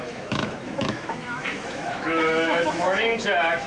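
Two sharp knocks about half a second apart, then indistinct voices in the second half, louder than the knocks.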